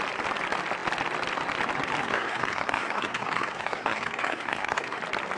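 Audience applauding: many people clapping in a steady, dense patter.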